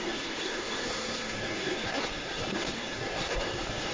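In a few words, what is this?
robot vacuum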